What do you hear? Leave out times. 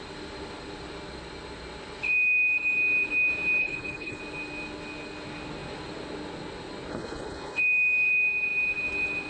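Motorised mobile pallet-racking carriages running along their floor rails with a steady low hum.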